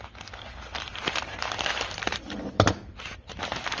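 Brown kraft paper bag crinkling and rustling as it is handled and unrolled, with a sharper crack of the paper a little under three seconds in.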